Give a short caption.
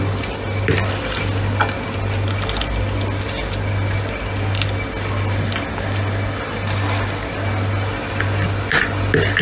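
Plastic serving spoon tossing a wet chopped salad of roasted eggplant, tomato, onion and purslane in a plastic bowl: irregular squelching and scraping, with sharp clicks of the spoon against the bowl.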